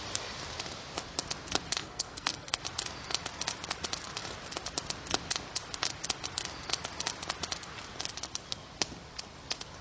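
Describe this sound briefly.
Wood campfire of small sticks crackling.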